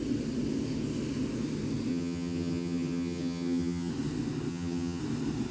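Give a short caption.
Boeing 777-9's GE9X turbofan engines idling steadily, a constant loud jet rumble with a few low steady tones.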